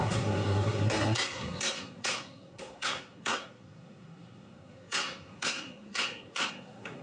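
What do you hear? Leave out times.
Hammer blows on a steel truck wheel rim clamped in a lathe chuck: about a dozen sharp, ringing strikes in two groups.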